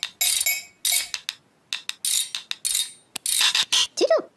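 Spoons and kitchen utensils struck against crockery and pans in a quick, uneven clatter of ringing clinks, about three strikes a second. Near the end comes a short warbling tone that dips and rises.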